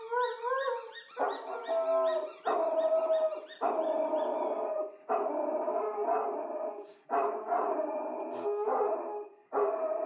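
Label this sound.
dog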